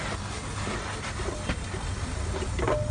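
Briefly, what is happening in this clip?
Gas welding torch hissing steadily as its flame heats and fuses joints of a mild-steel tube frame with filler rod, with occasional light clicks. The hiss breaks off briefly a few times.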